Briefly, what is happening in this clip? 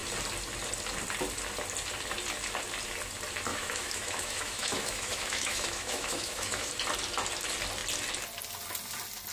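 Chicken 65 pieces deep-frying in hot oil in a small pan, a dense crackling sizzle with a few clicks of a slotted spoon against the pan.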